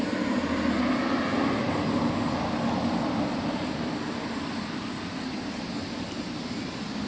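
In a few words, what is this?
engine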